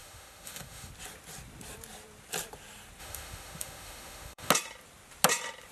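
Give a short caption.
Cleaver chopping chicken on a round wooden chopping board: sharp knocks at uneven intervals.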